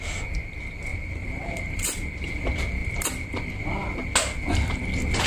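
A person slurping and eating glass noodles, with several short sharp mouth and slurp sounds, the loudest near the end. A steady high-pitched whine runs underneath.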